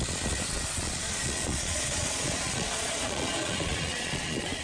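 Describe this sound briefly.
Steam train passing close by, its wheels knocking over the rail joints with a steady hiss of steam.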